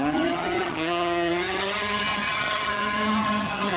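Dirt bike engine running under throttle as it is ridden. The revs climb for about a second, then fall sharply and hold fairly steady with a slight rise, dip again briefly near the end and pick back up.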